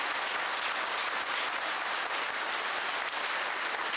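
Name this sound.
applause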